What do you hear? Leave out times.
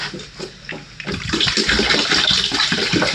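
Windshield washer fluid poured from a jug into a plastic bucket.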